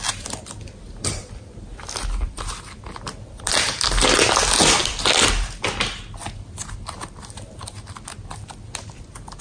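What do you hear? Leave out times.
Slime being squeezed out of a plastic piping bag and squished between the fingers.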